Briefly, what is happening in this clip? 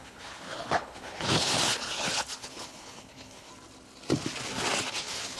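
Hands working on oil seals and an engine side cover on a workbench: scattered clinks and knocks of metal parts and tools, and a paper towel rustling as the cover is wiped.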